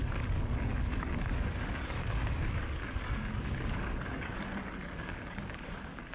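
Wind buffeting a GoPro's microphone on a moving mountain bike, with tyres crunching over gravel; the rumble grows quieter toward the end.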